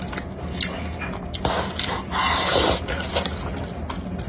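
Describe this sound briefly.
Close-up eating of chili-oil wontons: wet chewing and lip-smacking, with a few longer, louder slurps.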